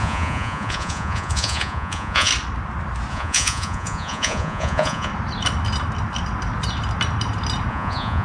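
Small metal bolts and a bracket clicking and scraping as they are fitted and started into their holes by hand: a scatter of light metallic ticks, with a sharper click about three and a half seconds in.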